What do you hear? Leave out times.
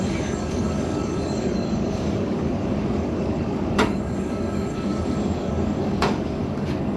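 A metal spatula scraping and clinking against a steel frying pan as a thick mixture is stirred, with about six sharp clinks and brief thin squeals of metal on metal, over a loud steady low background noise.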